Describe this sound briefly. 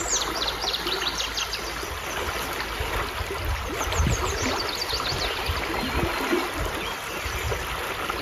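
River current flowing steadily past the bank. A high trill of quick repeated notes recurs several times over it.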